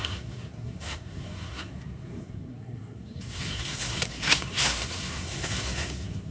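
Dry banana leaves rustling and crackling as they are pulled off a bicycle by hand. A few light rustles come first, then a dense crackling stretch in the second half with a couple of sharper snaps.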